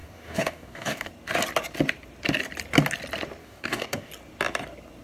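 Snow crab legs being cracked and picked apart by hand over an aluminium foil pan: irregular sharp cracks and crinkles, with the sharpest snaps just after the start and about three seconds in.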